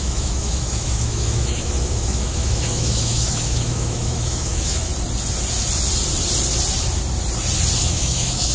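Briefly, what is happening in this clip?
Garden hose spraying water in a fine mist onto a bed of calcined clay mulch, a steady hiss over a low rumble.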